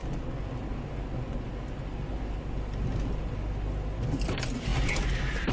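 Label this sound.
car crash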